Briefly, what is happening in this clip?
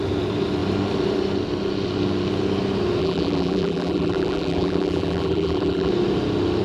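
Marine diesel engine running at a steady low drone, with a pulsing throb in its tone.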